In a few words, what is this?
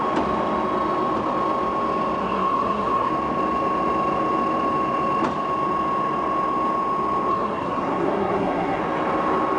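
boring mill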